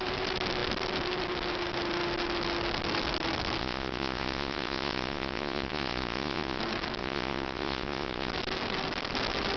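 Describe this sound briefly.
Onboard sound of a Yamaha FZR400 inline-four race bike running hard, its engine pitch rising and falling with the throttle under a heavy rush of wind.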